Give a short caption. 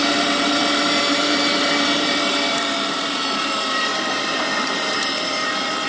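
Electric meat grinder's motor running steadily with a whine, grinding boneless chicken thighs through its finest plate.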